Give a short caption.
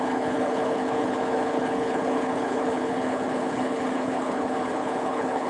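Lucas horizontal boring mill running, a steady mechanical hum with several held tones from its 20 HP drive and gearing.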